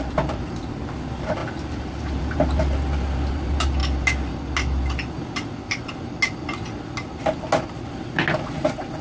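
Metal spoon clinking and scraping against a small ceramic bowl and a pot rim as seasoning is scooped into a stew pot: light, irregular clicks, sparse at first and more frequent in the second half, over a faint low hum that stops about two-thirds of the way through.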